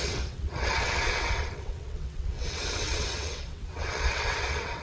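A woman's slow, faint breathing, each breath in or out a hissy stream lasting about a second with short pauses between, as she holds a twisting yoga lunge.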